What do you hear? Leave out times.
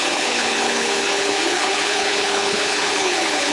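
Sport motorcycle engines revving hard during a stationary burnout, running high and constant over a loud rushing noise.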